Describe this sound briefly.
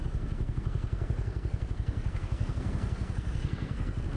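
City street traffic: motorcycle and car engines running close by, a steady, loud low rumble with no pause.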